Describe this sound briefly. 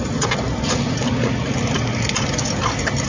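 A man chewing and biting into soft tacos, with many short wet mouth clicks and smacks scattered throughout over a faint steady low hum.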